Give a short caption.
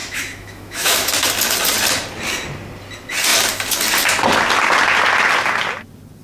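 Lego pneumatic engine running on compressed air in an RC truck, a rapid clattering of pistons and exhausting air.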